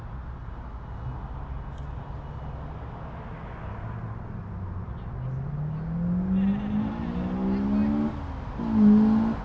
Main Dual Carriageway Reading, UK - Street Car Racing
These boys have been using the roads of Reading for practice during lockdown, often cruising around midnight and 5.30am. The racing went on for a couple of hours with other cars, vans, buses and trucks having to negotiate their way along the 'racetrack'. The exhausts on some cars exploding and back firing like fire crackers. Sony M10 with built-in mics.
18 August 2020, 22:03